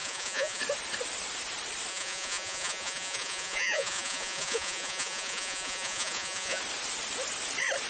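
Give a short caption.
Steady rain falling.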